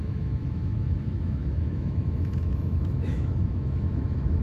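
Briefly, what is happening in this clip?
Jet airliner taxiing, heard from inside the passenger cabin: a steady low rumble of the engines at idle and the wheels rolling on the taxiway, with a faint steady whine above it.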